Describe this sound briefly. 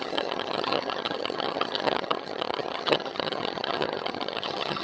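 Battery-powered Plarail toy train running along plastic track, its small motor and gears whirring steadily, with an occasional click as it passes over the track joints.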